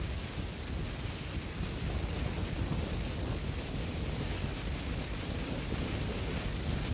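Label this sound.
wind noise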